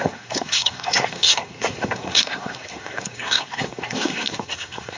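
Irregular clicks and squeaks as the Chrysler 3.5 V6 is turned over with its new timing belt fitted, to check the belt's tension.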